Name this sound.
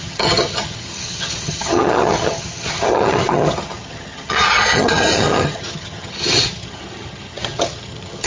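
MIG welder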